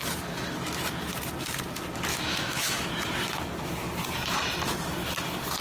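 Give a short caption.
A sticky plastic Chalk Couture silkscreen transfer sheet rustling and crackling as it is handled and laid flat onto a board, with scattered sharp crackles throughout.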